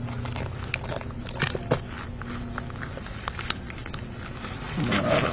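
Thin plastic pot being handled and tilted, crinkling with scattered small clicks as the perlite-and-compost root ball shifts inside; a louder rustle about five seconds in.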